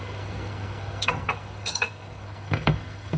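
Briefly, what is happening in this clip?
Broccoli, cauliflower, black fungus and pork sizzling in a nonstick wok, a steady hiss over a low hum.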